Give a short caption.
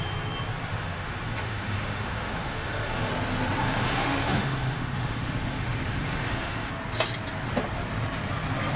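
Street traffic running steadily.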